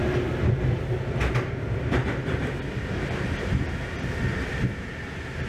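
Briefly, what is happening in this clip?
Paris metro train running on open track, heard from inside the front car.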